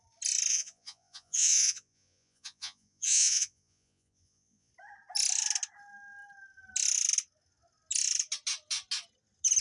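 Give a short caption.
Caged 'air mancur' (murai air) songbird singing loud, high-pitched phrases with short pauses between them, some harsh and some with lower falling notes.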